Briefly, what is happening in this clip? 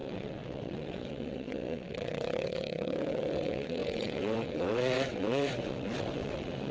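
Two-stroke KTM 200 EXC enduro dirt bike engine revving up and down constantly as the throttle is worked over rough single track, with clatter and knocks from the bike over the rutted ground.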